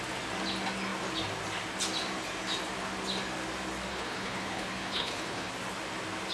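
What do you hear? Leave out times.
Close-up eating sounds.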